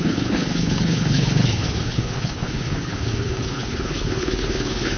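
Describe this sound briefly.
Motorcycles and other road traffic passing on a rain-wet city street. Their engines rise and fade as they go by.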